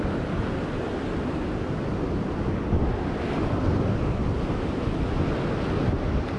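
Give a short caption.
Rough ocean surf breaking and churning against a rocky shoreline, a continuous rushing wash, with wind buffeting the microphone.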